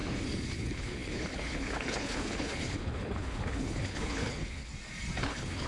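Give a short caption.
Mountain bike descending a dirt trail.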